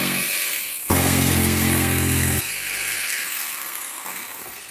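Corded electric jigsaw running as it cuts a curve in a wooden board: it stops about half a second in, runs again for about a second and a half, then is switched off and fades out.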